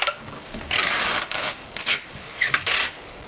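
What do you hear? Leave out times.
Packing tape pulled off the roll in several rasping pulls and pressed onto the closed top of a cardboard wardrobe box, with the cardboard rubbing.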